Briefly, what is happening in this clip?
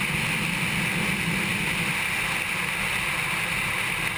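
Steady wind rush on the onboard camera's microphone at racing speed over a 2007 Honda CBR 600RR's inline-four engine.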